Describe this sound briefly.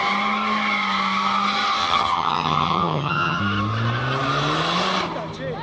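Mitsubishi Lancer Evolution's turbocharged four-cylinder engine revving up and down over and over as the car slides round in circles, its tyres squealing almost without a break.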